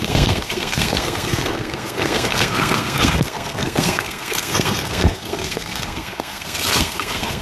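Handling noise of a camera being moved and set down among dry leaves and grass: crackling rustle with scattered clicks and two sharper knocks around the middle.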